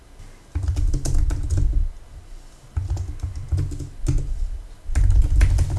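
Typing on a computer keyboard: keystrokes in three quick bursts, starting about a second in, about three seconds in and about five seconds in.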